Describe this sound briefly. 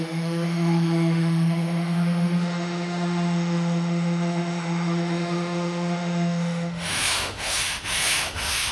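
Random orbital sander running steadily on a wooden rudder blade.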